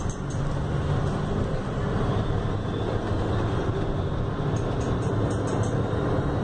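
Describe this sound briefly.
Steady ride noise inside a moving city bus: the Mercedes-Benz OF-1519 chassis's front-mounted diesel engine running, with road and body noise and a few short clicks.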